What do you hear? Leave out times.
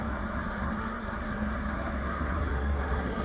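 Motorcycle engine running steadily while riding, with a constant low hum under a wash of wind and road noise.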